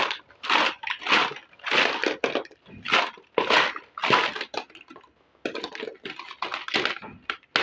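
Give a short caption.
Plastic packaging and small plastic pieces of a miniature toy kitchen set being handled while unboxing.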